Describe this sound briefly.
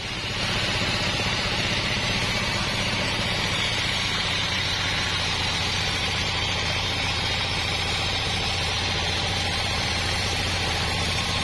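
Sawmill band saw driven by a diesel engine, running steadily as its blade cuts lengthwise through a wadang log.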